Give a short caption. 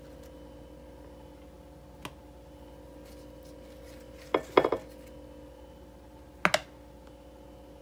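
Hands handling a plastic container and squirrel meat on a kitchen counter: a few sharp clicks and light knocks.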